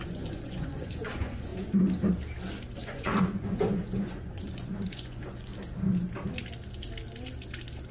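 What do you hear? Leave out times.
Water running from a handheld salon spray nozzle onto a beard and splashing into a shampoo sink as dye is rinsed out. The flow is steady, with a few short knocks and splashes along the way.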